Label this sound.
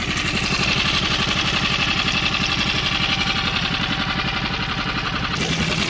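boat engine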